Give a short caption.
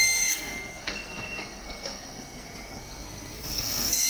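JBT50-4D four-clamp perfect glue binding machine running, with steady mechanical running noise.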